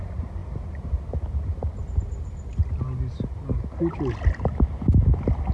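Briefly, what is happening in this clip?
Wind buffeting the microphone in irregular low thumps and rumble.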